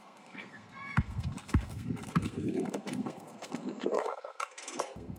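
A rubber basketball being juggled with the feet and knees: a series of irregular hollow thuds, one for each touch, some of them possibly bounces on asphalt.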